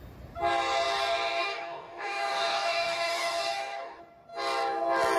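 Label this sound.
train horn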